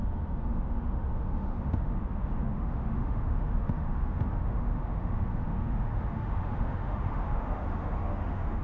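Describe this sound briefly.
Steady car road noise from inside the cabin on a busy highway: engine and tyre rumble with surrounding traffic.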